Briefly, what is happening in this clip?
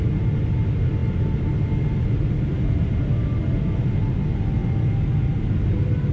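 Steady low rumble of engine and airflow noise inside the cabin of a Boeing 777-300ER on final approach, its GE90 turbofans at approach power. There is no sudden change or thump.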